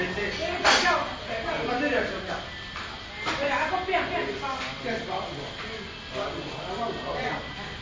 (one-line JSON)
{"title": "Gongyuan Rd., 羅東鎮集祥里 - walking on the Road", "date": "2014-07-27 10:53:00", "description": "walking on the Road, Traffic Sound\nSony PCM D50+ Soundman OKM II", "latitude": "24.68", "longitude": "121.77", "altitude": "15", "timezone": "Asia/Taipei"}